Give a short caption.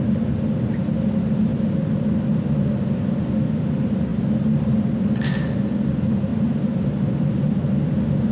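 Steady low drone of a ship's machinery and ventilation.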